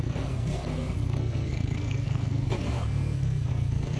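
Off-road buggy engine running as it drives, a loud steady low rumble, with a couple of sharp knocks.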